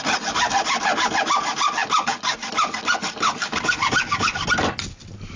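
Hand hacksaw cutting through a hollow horn in quick back-and-forth strokes. The sawing stops about five seconds in as the end of the horn is cut off.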